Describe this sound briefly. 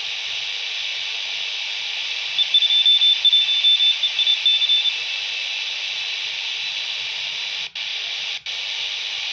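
Quansheng UV-K6 handheld receiving CW on the 10 m band: steady receiver hiss.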